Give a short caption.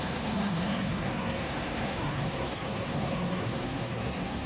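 Lowered custom cars idling and pulling away one after another on a wet road.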